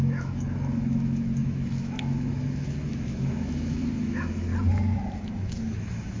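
A dog whimpering and yipping in short high cries, twice, over a low steady hum.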